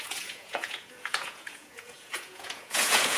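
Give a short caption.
Potting soil being scooped and pressed into a flowerpot.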